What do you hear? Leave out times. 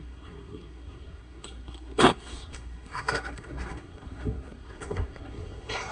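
Kitten purring, a steady low rumble, while its back is stroked.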